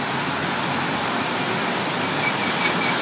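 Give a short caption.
Steady outdoor background noise, a broad even hiss and rumble like distant traffic.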